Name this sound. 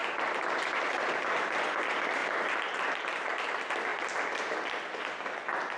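applause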